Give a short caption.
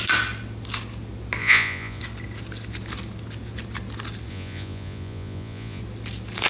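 Hands opening a small round plastic slime container and pulling the slime out.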